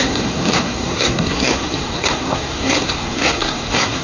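A person chewing a mouthful of Greek salad with fresh vegetables, giving soft, faint crunches about twice a second.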